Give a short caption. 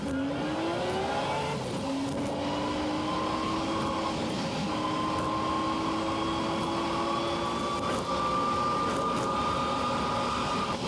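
1958 Ford F100 panel truck engine pulling while driving: its pitch climbs under acceleration.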